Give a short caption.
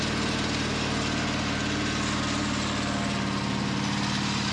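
Pasquali 425 compact tractor's two-cylinder engine running steadily under load, pulling a plough through the soil.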